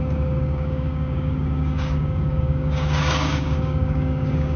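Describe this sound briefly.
Engine of a barge-mounted crane running steadily as the crane lifts a pier lift frame.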